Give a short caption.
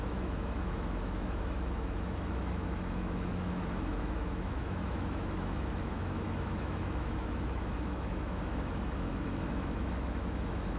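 TVS Apache 200 single-cylinder motorcycle engine running steadily at cruising speed, mixed with heavy wind and road noise, inside a road tunnel.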